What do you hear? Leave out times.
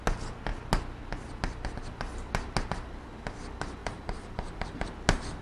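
Chalk writing Chinese characters on a chalkboard.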